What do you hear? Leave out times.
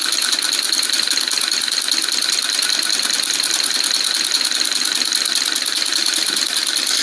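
Homemade two-cylinder solenoid engine with 12-volt long-stroke solenoids running at a steady speed: a fast, even mechanical clatter.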